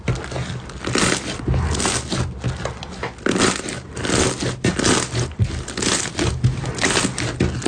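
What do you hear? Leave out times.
Hands squeezing and pressing a large lump of glossy slime.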